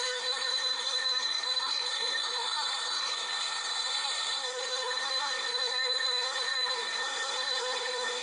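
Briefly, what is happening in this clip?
Wood router on a homemade CNC machine, its 1/4-inch bit carving letters into a pine board. The motor keeps up a steady high whine over the cutting noise, and its pitch shifts slightly now and then as the load on the bit changes.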